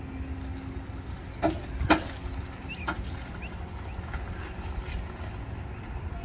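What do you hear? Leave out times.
SUV towing a boat on a trailer rolling slowly past.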